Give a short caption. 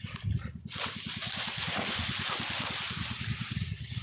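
Dogs sniffing and snuffling at the ground for field mice in dry rice stubble.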